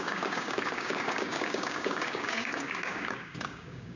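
Small audience applauding, the clapping dying away about three and a half seconds in.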